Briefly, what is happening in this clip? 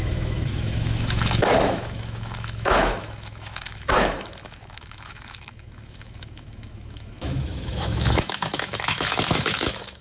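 Objects cracking and breaking as they are crushed under a vehicle's tyres, in several separate crunching bursts.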